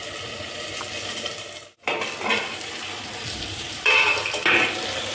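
Onion and capsicum frying in a covered steel kadai, a steady low sizzle that drops out briefly about halfway through. Near the end the steel plate lid is lifted off, with two sharp ringing metal clanks.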